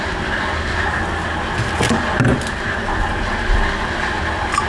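Steady hum of an open kitchen freezer, with two sharp knocks about two seconds in as plastic ice tubs are handled, and a couple more near the end.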